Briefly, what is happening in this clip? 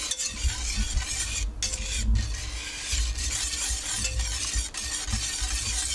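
Wire whisk stirring melting butter, milk and sugar in a stainless steel pot, the wires scraping and tapping unevenly against the metal over a steady hiss.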